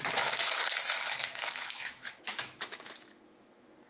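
A sheet of paper rustling and crackling loudly under the hands in a dense run of crackles, stopping abruptly a little over three seconds in.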